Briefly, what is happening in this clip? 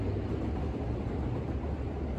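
New York City subway train passing on the elevated Jamaica Line's steel structure overhead, with a steady, loud rumble and clickety-clack of wheels on the el tracks.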